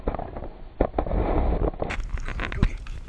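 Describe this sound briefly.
Dogs seizing and tugging at a wooden stick held in a hand: scattered cracks and knocks of the stick with scuffling, over a low rumble on the microphone.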